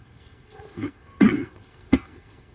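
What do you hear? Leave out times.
A few brief knocks and clatters.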